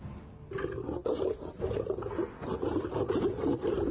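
Several young male desert lions growling and snarling as they fight over a small kill. The growling starts about a second in and keeps on, loud and rasping, with no break.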